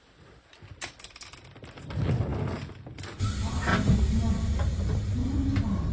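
A few light clicks and knocks, then a low, steady rumble of a train carriage interior that sets in about three seconds in.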